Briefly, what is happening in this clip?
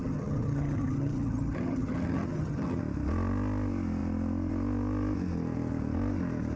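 Yamaha Raptor 700 quad's single-cylinder four-stroke engine being ridden hard. Its pitch rises and falls again and again as the throttle is opened and closed.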